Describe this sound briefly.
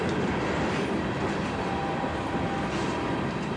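A long freight train of covered hopper cars rolling past, its wheels clattering over the rail joints.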